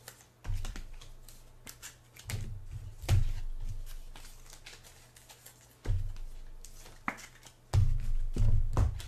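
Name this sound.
card handling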